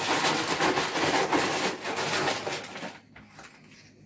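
Crinkling and rustling of the plastic sleeve in a box of cookies as a hand digs wafers out of it, for about three seconds, then fading, with a small click near the end.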